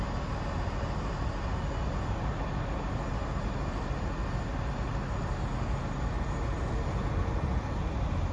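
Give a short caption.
The Cummins ISC inline-six diesel of a 2006 Freightliner M2 grapple truck runs steadily.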